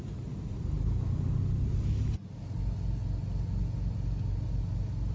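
A low, steady outdoor rumble with no clear engine note. It breaks off sharply about two seconds in, then resumes a little quieter.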